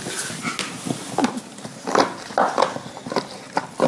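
English bulldog biting and chewing on a bottle: irregular sharp crunches and clacks of teeth on the bottle, the loudest about two and a half seconds in.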